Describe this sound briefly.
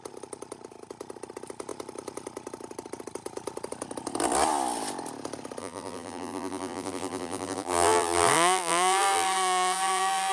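Gas two-stroke chainsaw bucking firewood rounds. It revs to full throttle while cutting and drops back to a ticking idle between cuts.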